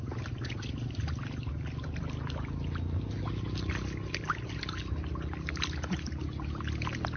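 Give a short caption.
Water pouring and churning in a shallow muddy pool, with many small, quick splashes from crowded fish thrashing in it.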